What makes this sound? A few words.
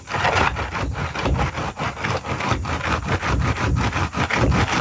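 cement scraping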